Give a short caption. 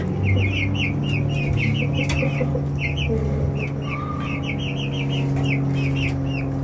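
Mapuche (Araucana) chickens in a coop calling with quick high chirps in little runs of two to four, repeated over and over, over a steady low hum.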